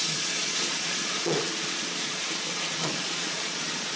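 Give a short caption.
A few knocks of pots and pans.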